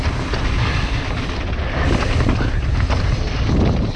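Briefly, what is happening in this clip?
Wind buffeting the microphone of a camera on a mountain bike moving fast down a dirt trail, with frequent knocks and rattles from the bike over rough ground.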